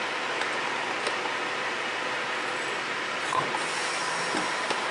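Steady whir of an induction heater rig's cooling fans and water pump, with one sharp clink about three and a half seconds in as a copper ingot is dropped into the hot graphite crucible.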